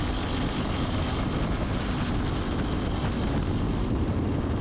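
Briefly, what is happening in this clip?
Racing go-kart's small engine running steadily under load on track, heard from onboard, its pitch wavering slightly up and down.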